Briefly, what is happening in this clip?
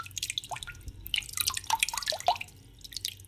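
Water dripping.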